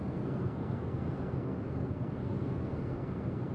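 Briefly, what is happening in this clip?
Steady rumble of a car driving at motorway speed on the Autobahn: tyre and road noise with wind and a low engine drone, unchanging throughout.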